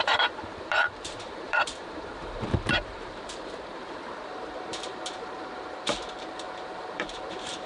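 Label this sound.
cookware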